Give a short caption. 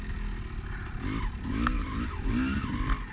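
Two-stroke enduro dirt bike engine revving up and down over and over under hard throttle, with clattering and scraping from the bike over rough ground.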